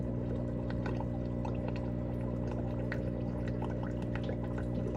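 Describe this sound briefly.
Air-driven aquarium sponge filter running: a steady low hum under a constant patter of small bubbling and dripping water sounds at the surface.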